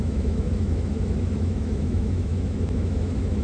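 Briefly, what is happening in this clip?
Passenger ferry under way: a steady low engine rumble mixed with the rush of water from its wake, heard on the open stern deck.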